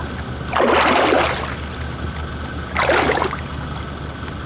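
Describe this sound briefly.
An angler wading through shallow pond water among reeds.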